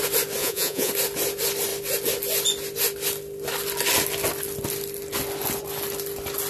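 Rustling and rubbing as a plastic-covered diamond painting canvas is rolled up and handled: a string of short scrapes and crinkles over a faint steady hum.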